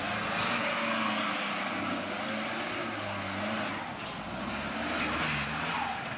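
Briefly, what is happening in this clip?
Mahindra jeep engine revving up and down under load as the jeep climbs a steep dirt slope, over a dense hiss of tyres and dirt.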